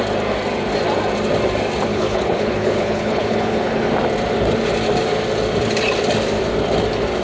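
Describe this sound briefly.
Car engine running steadily, heard from inside the cabin as it drives along a rough dirt track, with a few sharp knocks and rattles from the bumpy ride.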